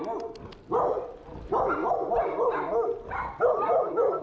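A dog barking repeatedly, in several bursts of barks.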